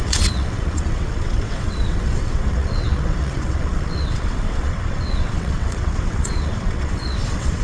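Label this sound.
bird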